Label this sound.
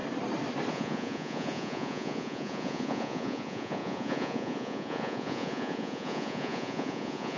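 freight train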